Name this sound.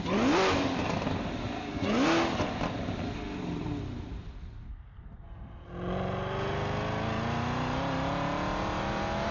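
car engine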